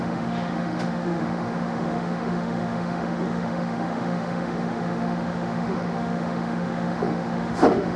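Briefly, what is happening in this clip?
A steady low hum at a constant pitch.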